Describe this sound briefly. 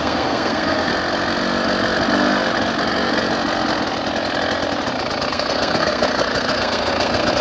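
Dirt bike engine running steadily while being ridden, its pitch rising and falling a little.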